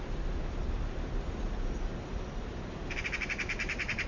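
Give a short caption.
Eurasian magpie chattering: four bursts of rapid, harsh rattling notes.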